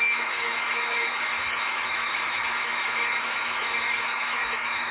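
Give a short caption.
Dremel rotary tool running at high speed with a steady high whine, its bit drilling a small hole through a rivet on a resin statue's armor.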